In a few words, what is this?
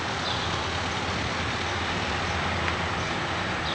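tram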